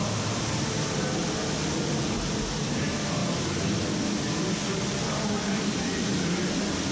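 Steady, dense ambience of a boat dark ride: a loud wash of noise with faint tones of the show soundtrack running under it.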